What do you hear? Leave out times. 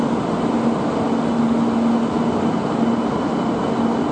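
E2 series Shinkansen train pulling out of the platform and sliding past close by, a steady rumble of running noise with humming and whining tones.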